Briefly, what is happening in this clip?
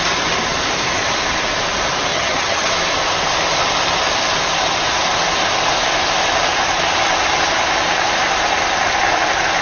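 Liquid nitrogen boiling off around a stepper motor in a glass bowl.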